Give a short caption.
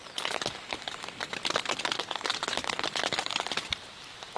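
Raindrops tapping irregularly on a Poler two-man tent, heard from inside the tent, with many sharp ticks of uneven strength.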